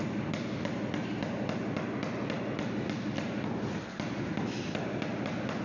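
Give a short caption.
Rubber mallet tapping a large porcelain floor tile, bedding it into the wet mortar beneath.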